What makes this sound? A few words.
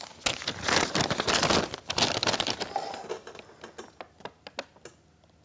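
paper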